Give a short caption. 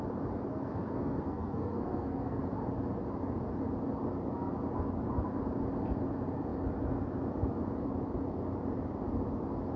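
City ambience: a steady low rumble of distant traffic with a faint continuous hum.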